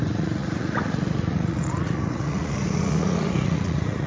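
Steady low drone of motor traffic, motorcycles and cars, running on the street.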